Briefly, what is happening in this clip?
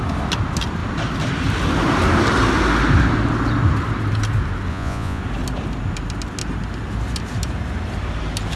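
A home-made wooden bucksaw being handled and adjusted, its metal chain clinking, with a few sharp clicks.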